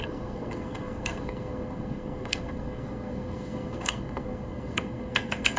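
Keys on a Razer BlackWidow Elite mechanical keyboard with clicky green switches being pressed: a few scattered single clicks, then a quick run of about six near the end.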